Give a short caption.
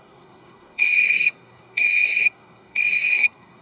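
Fire alarm sounding the temporal-three evacuation signal.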